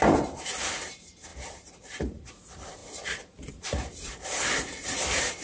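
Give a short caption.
Hand kneading shaggy flour-and-water bread dough in a stainless steel bowl.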